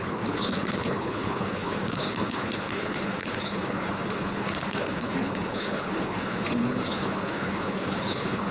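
Cardboard tear strip of a chocolate box being pulled open along its perforated edge: three short runs of sharp ripping clicks, over a steady background hum.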